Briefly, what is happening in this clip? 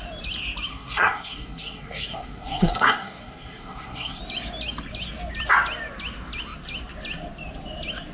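Many birds chirping and calling together, dense high chirps over lower calls that repeat in short bouts.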